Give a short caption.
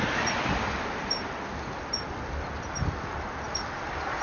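Road traffic on a multi-lane street: a steady rumble of cars going by.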